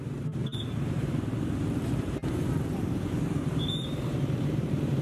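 Road traffic waiting at a railway level crossing: a steady rumble of motorcycle and car engines, with two short high chirps.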